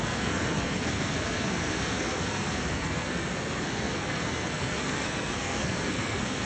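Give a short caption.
Steady rushing of ocean surf on a beach, an even roar with no single waves standing out.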